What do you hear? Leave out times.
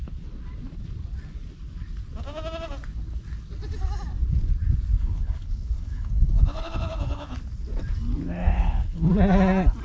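Goats bleating, about seven quavering calls one after another.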